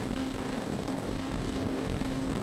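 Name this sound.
model airplane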